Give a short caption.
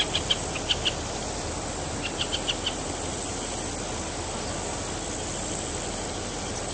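Insects chirring in the open countryside.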